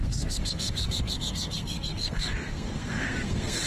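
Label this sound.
bird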